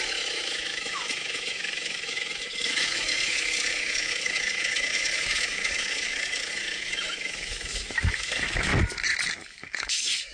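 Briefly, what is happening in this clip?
Trial motorcycle engine running and revving as the bike picks its way over the ground, its pitch rising and falling.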